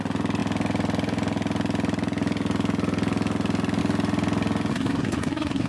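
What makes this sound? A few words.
lawn tractor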